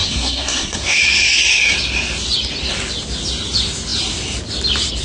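Birds chirping in the background, with a short hiss lasting under a second about a second in.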